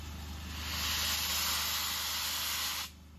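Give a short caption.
Great Western steam tank locomotive starting a train.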